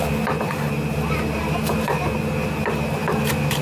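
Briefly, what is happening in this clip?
Chef's knife slicing a green bell pepper into strips on a plastic cutting board.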